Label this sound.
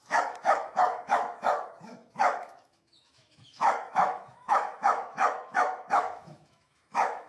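dog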